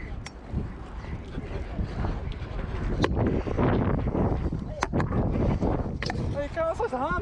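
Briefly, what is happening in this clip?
Wind buffeting a camera microphone, with scooter wheels rolling on concrete and scattered sharp knocks from riding, and voices at times.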